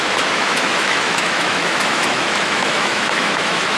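Steady rushing hiss of water in the background, with a few faint, short wet clicks as pieces of chicken are squeezed and mixed by hand in a bowl of marinade.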